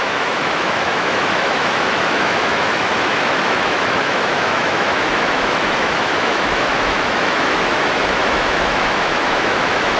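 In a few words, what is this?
rushing noise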